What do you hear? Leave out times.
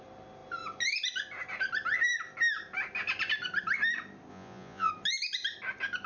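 Cockatiel chattering and warbling.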